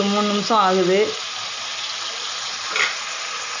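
Crab gravy simmering in a steel pot, a steady sizzling hiss, with one short sharper sound about three seconds in.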